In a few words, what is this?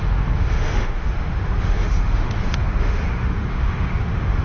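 car engine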